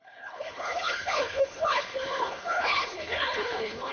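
A group of children chattering and calling out, several high voices overlapping, starting a moment after a brief silence.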